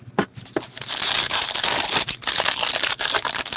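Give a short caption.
Foil wrapper of a hockey card pack torn open and crinkled by hand: a few light crackles first.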